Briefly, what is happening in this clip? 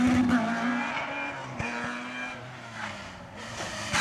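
Several rally cars in turn, each engine revving hard with the pitch climbing and dropping repeatedly through gear changes and lifts for corners as the car passes.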